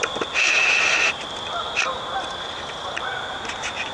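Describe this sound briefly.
Woodland ambience.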